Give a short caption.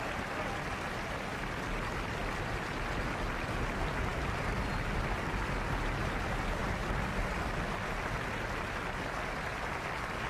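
Large concert audience applauding steadily and continuously after an operatic aria.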